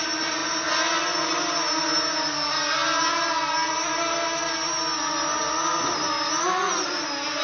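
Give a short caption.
Flying 3D X6 quadcopter's motors and propellers whining in flight, several tones rising and falling together as the throttle changes.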